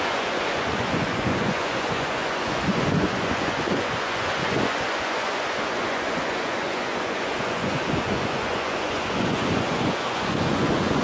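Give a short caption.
Small waves breaking and washing in on the beach, a steady wash of surf, with wind buffeting the microphone in irregular low rumbles.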